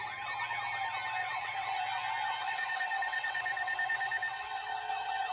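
Several NOAA weather radios sounding their alarms at once for a severe thunderstorm warning: overlapping warbling siren-like sweeps over steady tones. A low pulsed beep stops just after the start, and a higher pulsed beep sounds for a couple of seconds midway.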